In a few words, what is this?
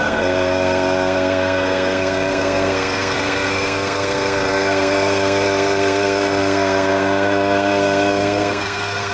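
motorized bicycle engine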